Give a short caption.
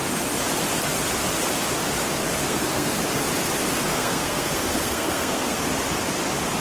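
Ocean waves, wind and rain blended into a steady, unbroken wash of noise with only gentle swells, as a sleep-ambience recording.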